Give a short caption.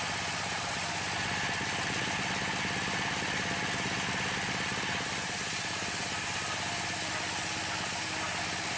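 A single-cylinder Dongfeng (dompeng) diesel engine runs steadily, driving a homemade table circular saw that is ripping a long plank.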